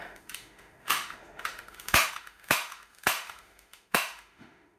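Airsoft pistol firing five sharp shots, spaced about half a second to a second apart.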